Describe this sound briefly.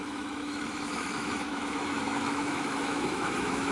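Diesel engine of a heavily loaded logging truck running at low revs while it creeps around a tight bend, its pitch rising and falling slightly as the driver works the throttle.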